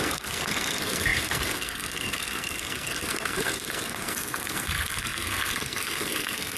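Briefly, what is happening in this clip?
Die-cast Lada Niva toy car pushed by hand over dry, sandy dirt: its plastic wheels crunch and scrape through the loose grit, with many small clicks from grains and pebbles.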